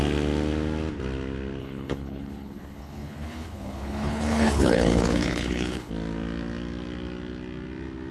Jacksons Ln, Scarborough, UK - Gold Cup 2020 ...
Gold Cup 2020 ... Twins qualifying ... Monument Out ...